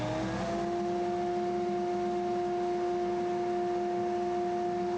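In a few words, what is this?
dust collector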